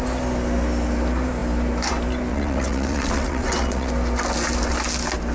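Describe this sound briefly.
Diesel excavator engine running steadily under load, with repeated sharp cracks and snaps of wood and brush breaking as it handles the cleared timber.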